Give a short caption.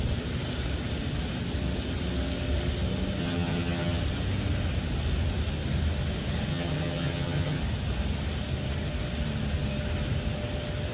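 Steady outdoor background noise: a low, fluttering rumble under an even hiss, with a faint steady hum. Nothing stands out.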